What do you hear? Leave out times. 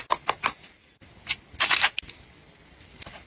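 Small plastic cosmetic cases being handled, with a series of sharp clicks and taps.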